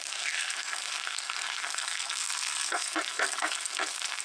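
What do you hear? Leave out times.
Shredded hash browns sizzling in bacon fat in a pan.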